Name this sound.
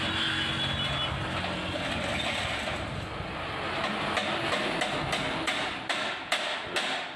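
hammer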